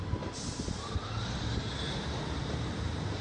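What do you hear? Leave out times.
Diesel multiple unit pulling away along the track, its underfloor diesel engine giving a steady low drone over the rumble of the train.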